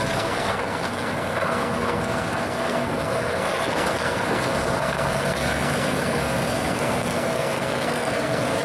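A vehicle engine running, a steady hum under an even hiss of wind noise.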